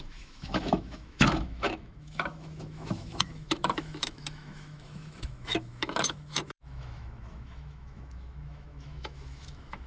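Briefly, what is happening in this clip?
Ford Transit 2.5 diesel engine idling steadily.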